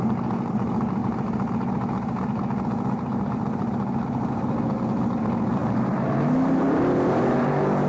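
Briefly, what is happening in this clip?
Injected engine of a Top Comp altered drag car running loudly at a rough, steady idle.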